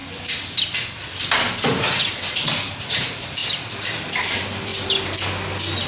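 Bare foot hopping in place on a tiled floor: soft, even landings, about three a second.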